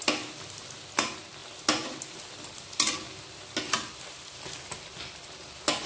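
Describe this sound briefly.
Pakoras deep-frying in hot oil in an iron kadai.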